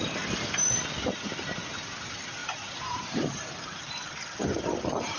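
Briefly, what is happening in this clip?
Busy street traffic heard from a moving bicycle: engines of motorcycles, cars and trucks running as a steady noise.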